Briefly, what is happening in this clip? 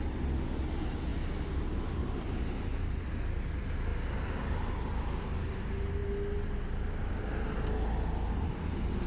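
Steady wind and road noise from riding a Xiaomi Mi Pro 2 electric scooter, a deep ragged rumble throughout. Cars pass now and then, their sound swelling and fading.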